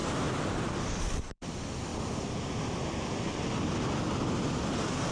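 Ocean surf breaking and washing up the beach close by, a steady loud rush, with wind buffeting the microphone. The sound drops out completely for an instant about one and a half seconds in.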